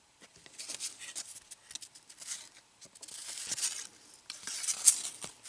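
Cardboard baseball cards being sorted by hand, card sliding and rubbing against card in a run of dry scrapes and flicks. It starts about a second in and has one sharp snap near the end.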